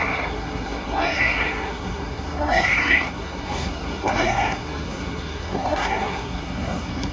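A tabby-and-white domestic cat meowing five times, about one call every one and a half seconds, each call bending up and then down in pitch.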